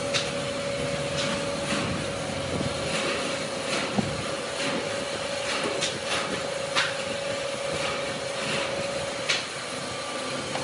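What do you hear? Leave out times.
Workshop machinery running with a steady hum, with scattered clinks and knocks through it.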